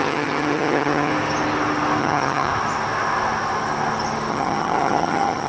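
A steady, high-pitched insect trill, with a faint low hum and a noisy background underneath.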